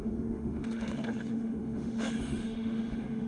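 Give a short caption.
Steady low hum of a boat motor running at a constant pitch. A few brief hissy noises sound over it.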